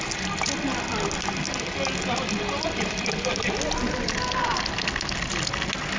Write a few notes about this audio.
Koryto Ulica Szeroki Dunaj, Warszawa